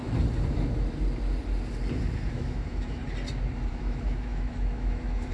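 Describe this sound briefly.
A pair of EMD diesel locomotives rolling slowly past.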